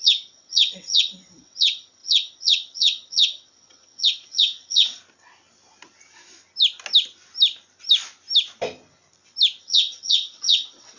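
A downy chick peeping shrilly over and over: short, high, downward-sliding peeps, about two to three a second, in runs broken by brief pauses.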